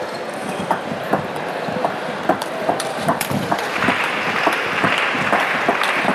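Table tennis rally: the celluloid ball clicks sharply off the bats and the table about twice a second. From about four seconds in, crowd noise rises under the clicks.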